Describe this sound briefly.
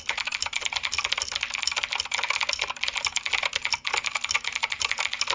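Fast, continuous typing on a Keychron K8 mechanical keyboard with clicky Gateron Blue switches, in its stock aluminum-bezel case with no case foam.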